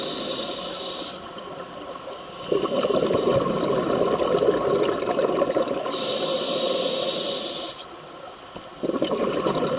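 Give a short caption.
Scuba diver breathing through a regulator, heard through an underwater camera housing.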